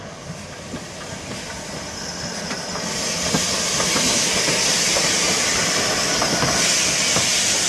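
Ivatt 2-6-0 2MT steam locomotive running slowly past at close range. A steady hiss of steam grows louder from about three seconds in as the engine draws near, with scattered clicks and knocks from the wheels on the rails.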